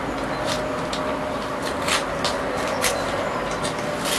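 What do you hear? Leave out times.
Padded paper mailer being slit open with a small blade.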